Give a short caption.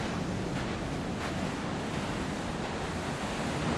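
Ocean surf breaking and washing over rocks, heard from inside a rock tunnel, with wind on the microphone.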